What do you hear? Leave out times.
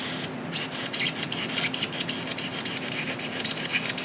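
Hobby knife blade cutting and scraping through the balsa sheeting and foam core of a model airplane wing, a quick run of short scratchy strokes.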